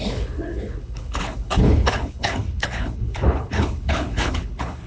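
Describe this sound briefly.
A cat digging in a plastic litter box.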